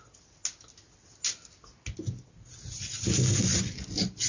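Two sharp clicks, then uneven rustling and crinkling of plastic film as a multi-tool's knife blade cuts into the plastic wrapping on a whetstone.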